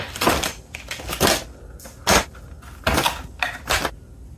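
Beauty products being handled: a string of light clicks, taps and rustles as a bottle and a small boxed set are put down and picked up. The sharpest click comes about two seconds in.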